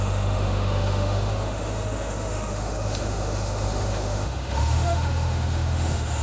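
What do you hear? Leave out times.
JCB 3DX Xtra backhoe loader's diesel engine running steadily.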